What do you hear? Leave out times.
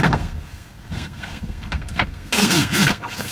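Clacks and knocks of metal cooking gear being handled on a wooden counter: a cast hot sandwich maker and its small camp stove being lifted, moved and set down.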